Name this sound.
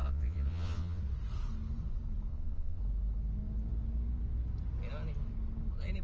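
car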